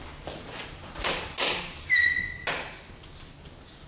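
Chalk writing on a blackboard: a few scratchy strokes, the loudest about one and a half seconds in, then a short high squeak of the chalk for about half a second.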